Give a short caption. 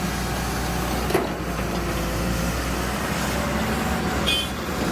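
JCB NXT 215LC crawler excavator's diesel engine running steadily as the machine moves off its transport trailer, with a few faint knocks.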